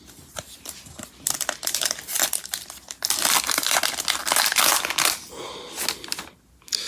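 Foil trading-card pack being torn open and crinkled by hand: irregular crackling and ripping of the foil wrapper, starting about one and a half seconds in and loudest near five seconds, then dying down.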